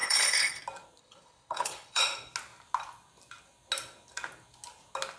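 Metal spoon clinking against glass bowls while gram flour is tapped into a chicken marinade and mixed: a dozen or so short, ringing clinks, about two a second, the loudest about half a second and two seconds in.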